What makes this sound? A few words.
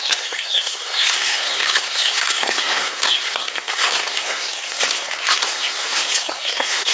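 chicken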